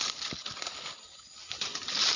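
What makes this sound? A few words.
footsteps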